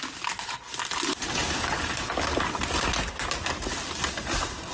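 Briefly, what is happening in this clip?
Brown kraft paper wrapping being torn open and rustled by hand, in a run of irregular sharp rips and crinkles.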